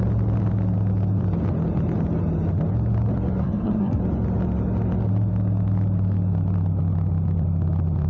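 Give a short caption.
Yamaha MT-07's parallel-twin engine running at low to moderate revs while the motorcycle is ridden.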